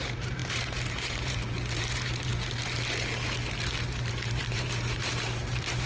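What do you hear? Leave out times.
Clear plastic bag of dry cat food crinkling and rustling as it is handled and repacked, with louder stretches and a few sharp clicks, over a steady low hum.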